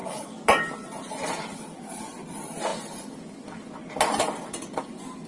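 Steel spoon stirring thickening beetroot juice in a stainless steel bowl, scraping against the metal, with a sharp clink that rings briefly about half a second in and a few more knocks around four seconds in.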